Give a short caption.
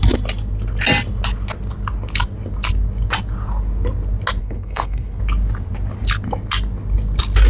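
Close-up eating sounds: a man chewing pav bhaji, with many short sharp mouth clicks. A steel spoon scrapes food out of a stainless steel bowl.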